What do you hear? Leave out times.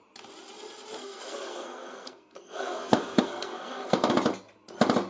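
Cordless drill-driver running in two bursts, driving a screw with a washer into the wooden board of a homemade contact breaker.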